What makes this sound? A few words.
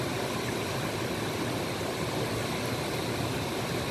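creek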